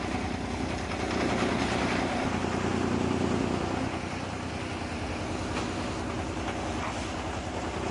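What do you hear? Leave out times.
Napier grass chipping machine running steadily, a loud machine drone whose load swells and eases now and then as grass is fed into it.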